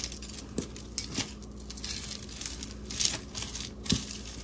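Costume jewelry being handled: small metal and glass pieces clinking and rattling against each other, with light rustling and a few sharper clicks as pieces are picked up and set down.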